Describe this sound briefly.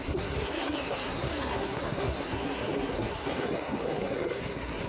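Steady wind noise on the microphone with small sea waves washing against shoreline rocks.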